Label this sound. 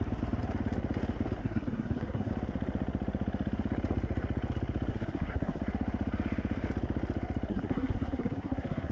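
dirt bike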